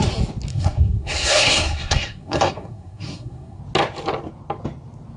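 Parts of a truck camper lift mechanism being handled and taken apart: two short scraping rushes, then a few sharp knocks, the loudest about four seconds in.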